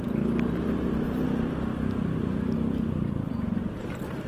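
Honda Beat 110 FI scooter's single-cylinder four-stroke engine running at low speed while riding, easing off briefly near the end.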